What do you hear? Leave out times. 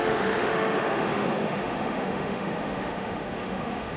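Tobu 100 series Spacia electric express train passing through a station without stopping.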